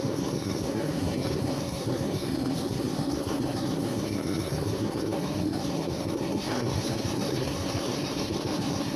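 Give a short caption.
Steady hum of running workshop machinery.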